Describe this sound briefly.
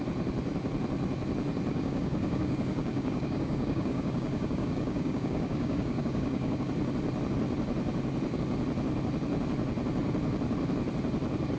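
Cummins ISL9 diesel engine of a 2010 NABI 40-foot suburban transit bus running steadily, heard from the rear seats inside the bus.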